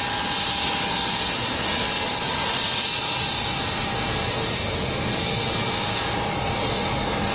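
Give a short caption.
Tupolev Tu-154 airliner's rear-mounted jet engines running as it rolls out and slows on the runway after touchdown: a steady whine over a continuous rush of jet noise.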